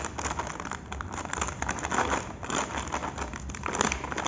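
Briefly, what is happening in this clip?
Plastic blister packaging and its cardboard backing crinkling and crackling as hands pull it open, with many small irregular clicks.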